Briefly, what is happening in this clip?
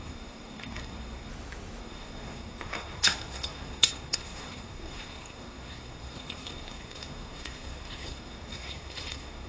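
Chopsticks working saucy noodles in a stainless steel pan: scattered soft clicks and wet rustles.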